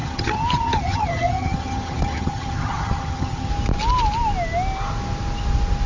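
Minelab GPX 6000 gold detector's steady threshold tone from its built-in speaker, wavering up and down in pitch twice as it signals a metal target. A few sharp knocks come through, the loudest about four seconds in.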